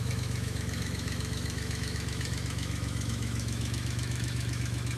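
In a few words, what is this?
car engine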